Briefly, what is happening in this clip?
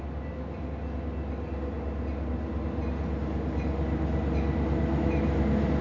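Metra diesel commuter train approaching and passing, its locomotive's engine rumble growing steadily louder as it nears.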